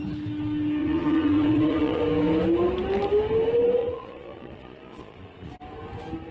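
X'Trapolis 100 electric train's traction motors and inverters whining as the train accelerates: a steady tone that rises in pitch for about two seconds, then drops back under the rumble of the train.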